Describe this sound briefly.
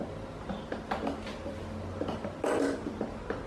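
Light plastic clicks and knocks from a pedestal fan's telescoping pole being moved by hand.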